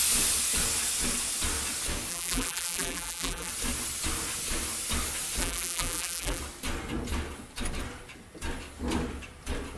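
Steam locomotive letting off a loud, steady hiss of steam over a low rumble. After about six and a half seconds the hiss fades into a rhythm of chuffs, about two a second.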